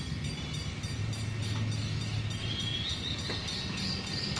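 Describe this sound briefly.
A stopped freight train, standing still with no wheel noise.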